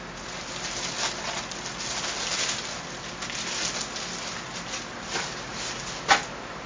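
Plastic packaging bag crinkling and rustling as bagged carpet-cleaner parts are lifted out of a cardboard box, with one sharp knock near the end.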